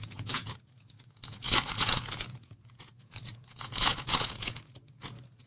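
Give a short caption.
Trading card pack wrappers being torn open by hand, three bouts of crinkly tearing with short pauses between.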